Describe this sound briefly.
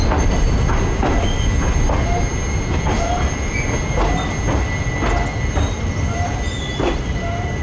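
Passenger train coaches rolling slowly out of a station, heard from the coach doorway. A steady low rumble runs under irregular clicks and knocks from the wheels and track, with many short, high-pitched wheel squeals.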